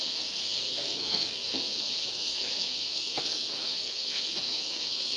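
Massed peeping of many day-old chicks, a steady high-pitched chorus, with a few faint knocks.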